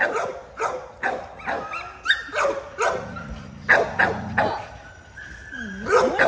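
Dogs barking and yipping in quick, repeated sharp barks, two or three a second. There is a brief lull about four and a half seconds in with a thin, high whine before the barking picks up again.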